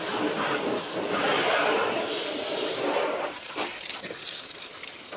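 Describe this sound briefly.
Garden hose spray nozzle jetting water onto a car's alloy wheel and tire, rinsing off wheel cleaner: a steady spray that shifts a little as the jet moves over the wheel.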